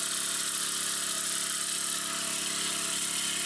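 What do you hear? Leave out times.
A small engine running steadily at a constant speed, loud and close, with no change in pitch.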